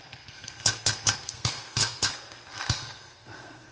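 A paintball marker firing a quick, uneven string of about eight sharp pops, bunched between about one and three seconds in.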